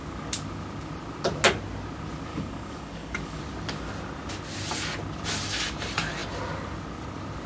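A cigarette being lit: sharp lighter clicks, one about half a second in and a close pair a second later, then two soft breathy hisses about five and six seconds in as the smoke is drawn and exhaled. A faint steady whine sits underneath.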